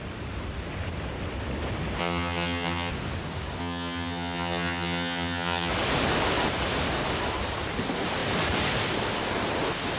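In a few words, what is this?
sea waves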